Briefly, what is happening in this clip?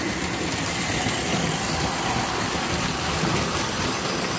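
Lionel tinplate toy trains running on tubular metal track: a steady rumble and clatter of metal wheels and electric motors, swelling louder and fading again several times as trains pass close.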